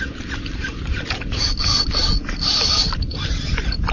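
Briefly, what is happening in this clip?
Fishing reel being cranked while a metal jig is worked, with light repeated ticking and a couple of short high whines over a steady low rumble.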